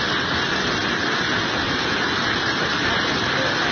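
Steady, loud rushing of a muddy flash-flood torrent.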